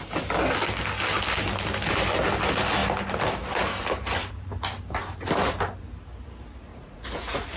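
Paper gift bag and plastic packaging crinkling and rustling as they are handled, on and off, fading out about five and a half seconds in.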